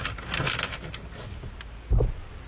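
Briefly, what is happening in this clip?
Irregular small metallic clicks and rattles as the tail light's 8 mm nuts are wound off their studs and handled, with a couple of dull thumps against the car body.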